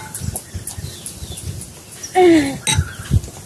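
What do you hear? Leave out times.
A metal spoon clinking and knocking against plates and a glass dish a few times during eating.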